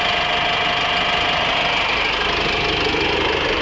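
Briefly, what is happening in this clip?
Inline-four turbo diesel engine of a 2021 GAZelle NN truck idling steadily.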